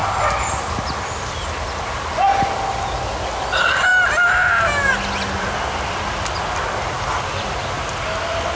Soundscapes > Nature
New rooster afternoon first call 02/08/2024
New rooster afternoon first call